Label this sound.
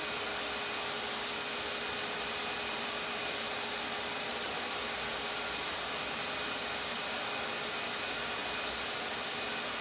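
turbine sprayer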